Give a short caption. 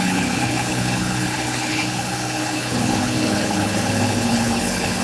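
Band saw running and cutting through a stack of thin wooden boards, a steady, even buzz throughout.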